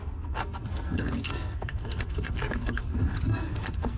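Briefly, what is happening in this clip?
Irregular metallic clicks, taps and scrapes from hand work on an OMC Stringer outdrive's electric tilt motor: its quarter-inch mounting bolts being turned out by hand and the motor worked loose from its mount.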